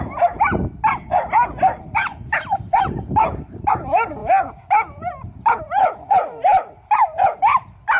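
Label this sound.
dog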